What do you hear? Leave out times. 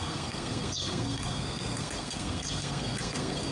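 Farmyard chickens.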